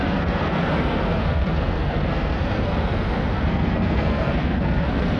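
Tuna thrashing at the surface of a hauled-in trap net, churning the water into a loud, steady rush of splashing.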